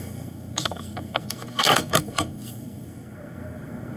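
Sako S20 Hunter bolt-action rifle being handled, its bolt worked to chamber a round: a short run of sharp metallic clicks and clacks, the loudest three close together about two seconds in.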